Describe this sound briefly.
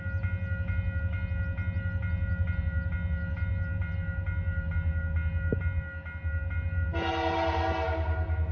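Canadian Pacific diesel freight locomotive approaching with its engine rumbling louder, sounding its horn in the grade-crossing pattern: two long blasts, a short one.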